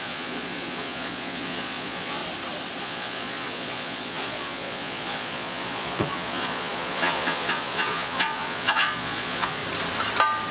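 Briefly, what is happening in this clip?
Pad thai noodles sizzling steadily on a large flat metal pan.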